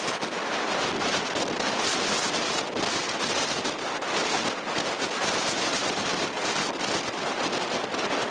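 Strong typhoon wind buffeting the microphone in gusts, over the rush of a rough sea with waves breaking.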